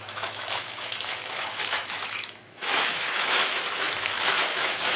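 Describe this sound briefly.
Clear plastic packaging crinkling and rustling as it is handled and unwrapped.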